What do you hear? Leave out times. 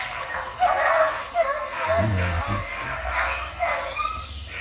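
Pack of hunting hounds baying on a paca's trail: overlapping drawn-out howling cries that rise and fall, with no pause.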